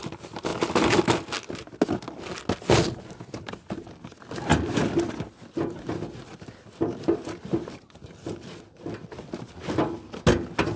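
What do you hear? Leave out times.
Fishing gear being handled and packed into a hard plastic tackle box: repeated knocks, clunks and rattles of plastic, with rustling in between.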